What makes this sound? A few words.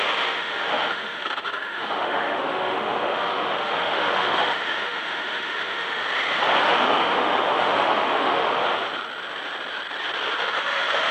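wind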